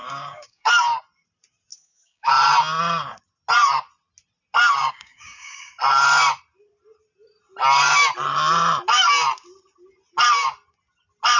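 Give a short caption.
White domestic geese honking.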